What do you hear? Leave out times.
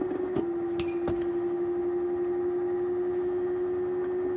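Small pitching machine's motor humming steadily.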